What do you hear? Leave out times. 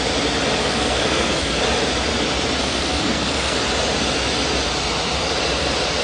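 Pressure washer spraying.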